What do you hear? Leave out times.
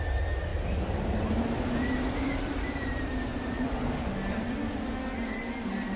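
Deep, steady bass rumble from a concert sound system, with a thin high tone and a wavering low tone drifting over it: the cinematic drone that opens a live DJ set's intro.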